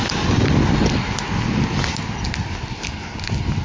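Footsteps of a person walking along a paved road, a scatter of irregular light clicks over a low, uneven rumble.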